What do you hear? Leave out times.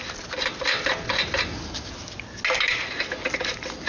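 Lug nuts being started by hand on the wheel studs of a 2016 Ram 1500's aluminum wheel.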